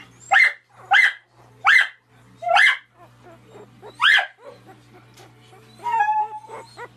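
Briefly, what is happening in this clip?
Young miniature dachshund puppies squealing and whimpering: about six short, loud, high-pitched squeals that rise in pitch.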